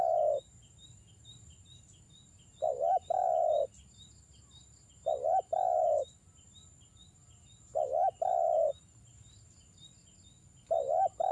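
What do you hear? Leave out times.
Spotted dove cooing.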